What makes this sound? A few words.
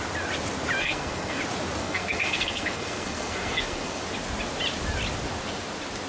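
bird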